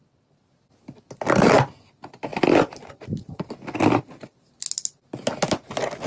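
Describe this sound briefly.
Packing tape on a cardboard box being slit and torn open.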